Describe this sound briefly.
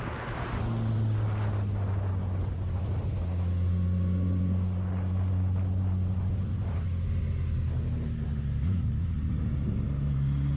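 Motorcycle engine heard from on board while riding, with wind rushing past.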